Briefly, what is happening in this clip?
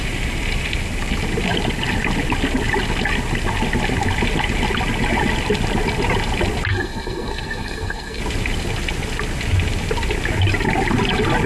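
Muffled underwater sound picked up by an action camera inside its housing: a steady watery wash.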